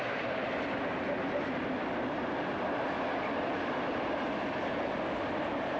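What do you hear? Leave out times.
ET41 electric locomotive and its long train of Eaos open freight wagons rolling past close by.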